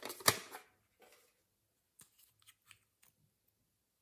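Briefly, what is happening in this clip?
Clattering and rattling of a metal tin being handled.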